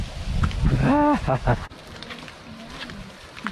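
A single short call from a person about a second in, rising and then falling in pitch, heard over a low rumble. After a sudden cut near the middle it gives way to a quieter outdoor background with faint steps on a dirt trail.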